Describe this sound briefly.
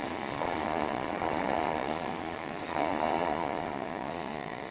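An 81-724.1 metro train pulling away from the platform and running into the tunnel.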